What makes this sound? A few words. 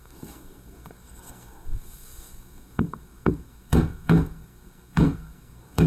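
pin punch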